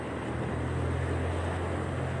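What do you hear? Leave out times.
Floodwater rushing fast across a road, a dense steady rush of noise.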